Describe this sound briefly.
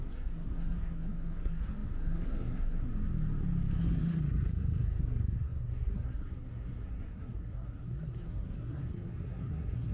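Street traffic: motorbike and car engines running and passing close by at low speed, with voices in the background.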